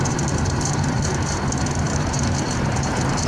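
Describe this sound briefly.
Steady road and wind noise picked up by a bike-mounted camera's microphone while riding beside fast motor traffic.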